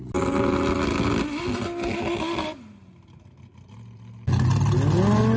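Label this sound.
car engine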